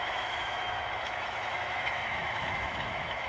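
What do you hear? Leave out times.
AGCO Challenger MT775E rubber-tracked tractor running under load while pulling a Horsch Joker high-speed disc harrow through the soil.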